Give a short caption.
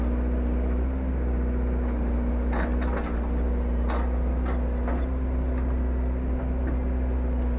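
Diesel excavator engine running steadily under load, with repeated sharp cracks and snaps of wood and brush breaking as it handles the cleared timber.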